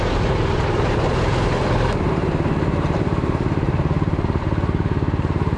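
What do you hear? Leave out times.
Go-kart engine running at speed, heard from onboard the kart.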